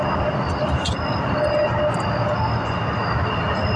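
A pause in speech: steady low background rumble and hiss, with a faint click about a second in.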